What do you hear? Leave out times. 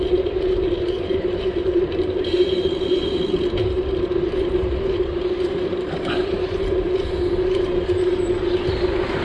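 Steady riding noise of a bicycle on a paved street: a constant mid-pitched hum over a low wind rumble, softened by a foam windscreen.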